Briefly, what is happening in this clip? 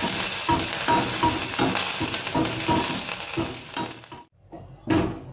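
Curry leaves sizzling in hot ghee in a kadhai while a spatula stirs and scrapes them around the pan.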